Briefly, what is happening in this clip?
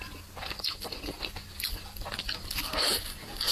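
Close-miked eating: bites into a soft cream cake with a thick yellow topping and chewing, coming in irregular noisy bursts.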